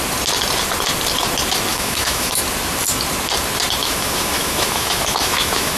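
Close-miked chewing of boiled purple yam: irregular sharp mouth clicks and wet smacks, several a second.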